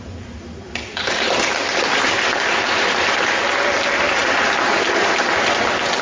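An audience clapping, starting suddenly about half a second in and going on steadily as applause after a recitation.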